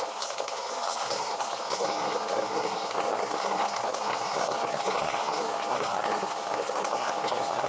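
Hot oil sizzling and bubbling as semolina (rava) nuggets deep-fry in a wok, with dense fine crackling. It grows a little louder as more nuggets go into the oil.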